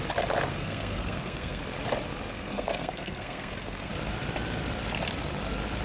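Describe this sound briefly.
Plastic toy dump truck loaded with sand, pulled over dirt, dry leaves and twigs: about six short sharp clicks and crackles over a steady engine-like hum.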